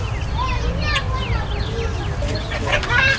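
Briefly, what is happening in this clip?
Outdoor neighbourhood ambience: indistinct voices and children in the background.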